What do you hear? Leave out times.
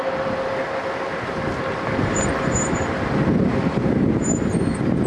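Military vehicles running on a road, a dense engine and tyre rumble.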